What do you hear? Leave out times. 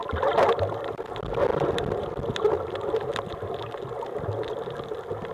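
Muffled underwater water noise picked up by a camera held below the surface.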